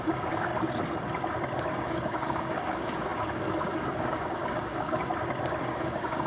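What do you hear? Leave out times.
Steady rushing water sound, an even noise without a beat or tune.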